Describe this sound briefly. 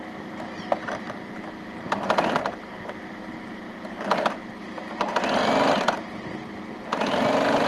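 Domestic electric sewing machine stitching in short runs.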